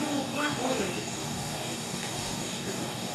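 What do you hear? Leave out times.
A metal ladle stirs thick meat curry in a large aluminium pot and clinks against the pot's side a few times. A steady rumble runs underneath.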